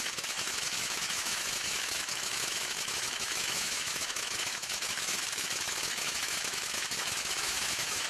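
'Aladdins Cave' ground firework fountain burning, giving a steady hiss thick with dense crackling throughout.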